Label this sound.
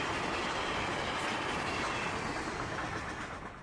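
freight train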